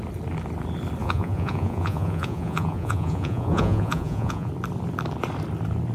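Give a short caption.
Nursing cat purring steadily.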